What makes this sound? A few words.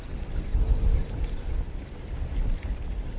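wind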